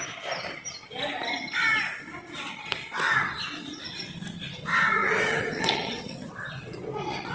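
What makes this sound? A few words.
bird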